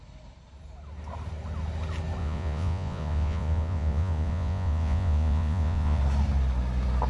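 Toyota HiAce van's engine pulling hard up a steep, rough dirt climb: a low drone that begins about half a second in and grows steadily louder as the van nears. For a couple of seconds near the start, a faint, fast-warbling siren-like tone sounds over it.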